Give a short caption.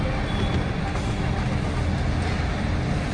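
Steady low vehicle rumble heard inside the cabin of a parked Toyota Innova Hycross that is switched on, with a faint steady hum over it.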